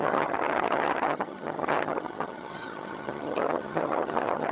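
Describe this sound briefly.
Gusty wind buffeting the microphone in uneven surges over the steady background noise of a boat at sea.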